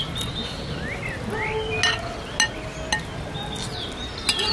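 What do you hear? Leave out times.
Songbirds calling and singing throughout, with a few sharp clinks of metal cutlery against ceramic plates.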